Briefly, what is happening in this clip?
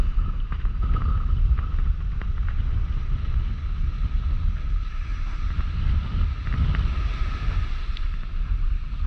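Wind buffeting the microphone over the wash of surf breaking on the beach, with scattered sharp clicks and knocks.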